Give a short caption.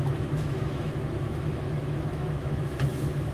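Steady low mechanical hum that runs unchanged, with a few faint light ticks from a wooden spatula stirring pasta in a frying pan.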